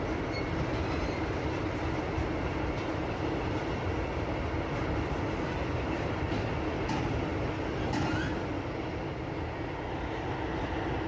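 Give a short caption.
Tank wagons of a freight train rolling slowly past, the wheels giving a steady rumble on the rails.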